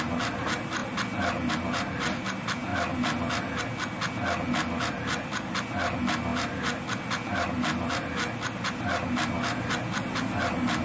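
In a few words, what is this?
rasping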